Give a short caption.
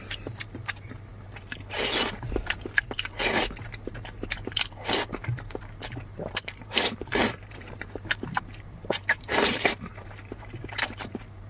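Close-up eating sounds: noodles slurped from a bowl of spicy broth, with chewing and smacking in between, in irregular bursts, some of them long slurps.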